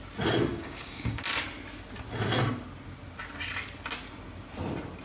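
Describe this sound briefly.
Handling noise of a shielded network cable being worked by hand: irregular light clicks, rubs and short rustles as the thin twisted wire pairs are untwisted and straightened between the fingers.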